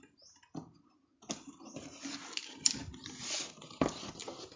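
Cardboard box being opened by hand: the flaps and lid scrape and rustle, with a few sharp knocks. It is mostly quiet for the first second and a half.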